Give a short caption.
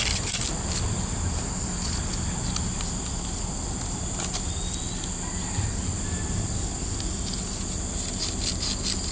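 Steady high-pitched chirring of insects.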